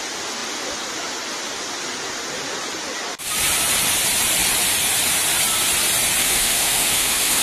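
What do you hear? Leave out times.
Waterfall's falling and rushing water: a steady rushing noise with no pitch.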